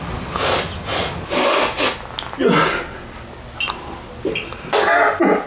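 A man breathing heavily in noisy bursts, then letting out a quick run of short, pitched vocal sounds, about two a second, near the end.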